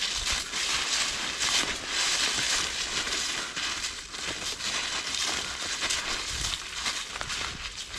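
Footsteps crunching through snow at a steady walking pace.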